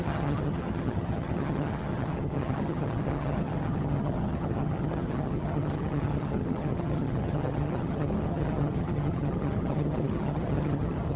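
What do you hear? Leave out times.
Steady rush of wind and road noise from a car driving along at speed, with no breaks or distinct events.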